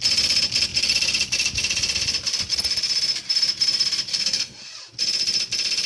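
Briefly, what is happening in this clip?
IBM Wheelwriter 1000 daisy-wheel typewriter printing a stored document automatically: a fast, steady rattle of the print hammer striking the daisy wheel.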